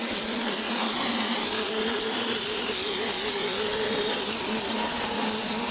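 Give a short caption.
Mortar spraying machine at work: a compressed-air spray gun blasts cement-sand mortar onto a wall with a steady hiss, over the even hum of the machine's air pump.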